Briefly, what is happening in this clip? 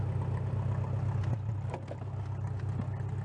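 Massey Ferguson tractor engine running steadily with a strong low hum.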